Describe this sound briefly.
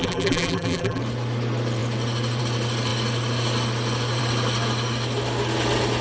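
Electric drill running steadily with a 7/8-inch Forstner bit boring through a wooden mallet-head blank.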